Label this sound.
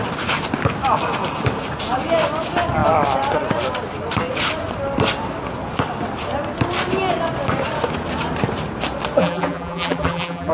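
basketball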